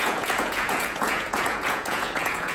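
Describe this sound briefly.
A small audience applauding, many hands clapping.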